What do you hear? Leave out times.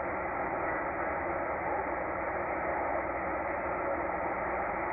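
Tecsun H-501x shortwave receiver's speaker giving steady band noise and static in upper sideband mode as it is tuned up through the 20 meter amateur band, with no clear signal.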